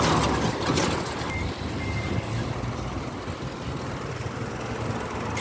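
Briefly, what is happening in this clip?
Steady road-vehicle noise.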